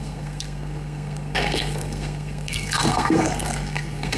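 Water poured from a plastic bottle into a glass in the second half, with a few sharp clicks from the bottle and glass.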